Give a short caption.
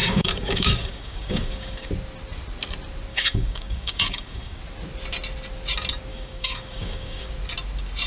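White disposable plastic cutlery (spoon, fork and knife) being handled and laid down on a paper towel.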